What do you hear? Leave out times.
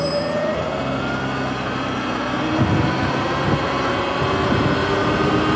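Sur-Ron electric dirt bike's motor and drivetrain whining under steady road riding, over wind and tyre rush.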